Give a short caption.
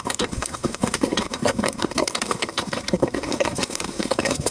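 Ratchet wrench clicking in quick, irregular runs, with small metal knocks, as a socket is worked on the headlight mounting bolts to loosen them.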